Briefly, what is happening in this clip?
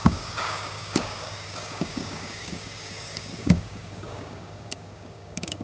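A hand ratchet and socket knocking and clicking against the metal screws of a car's fuel-pump access cover as they are unscrewed. There are scattered knocks.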